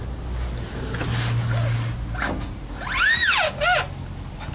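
Screeching from the steering tube of a Piaggio Ape Classic 400 where it passes into the cab, as the front wheel is turned toward full lock: a pair of squeals that rise and fall in pitch about three seconds in, and another near the end. It is just the tube rubbing at its entry into the cab.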